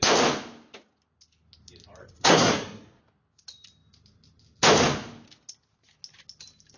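Three shots from a Smith & Wesson M&P Shield Plus 9mm micro-compact pistol, spaced a little over two seconds apart in slow, deliberate fire, each ringing off the walls of an indoor range. A few light clicks follow near the end.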